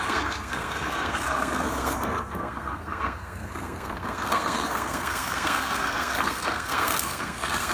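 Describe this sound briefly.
Gas brazing torch flame hissing and roaring steadily as it heats a brazed fitting on a hydraulic line, working the braze in to seal a leaking joint.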